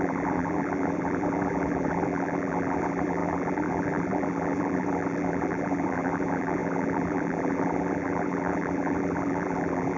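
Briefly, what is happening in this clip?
Steady cabin noise inside a Boeing 777-300ER taxiing: the even hum of its GE90 engines at low power and the cabin air.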